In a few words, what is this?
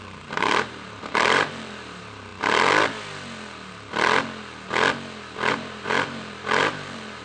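ATV exhaust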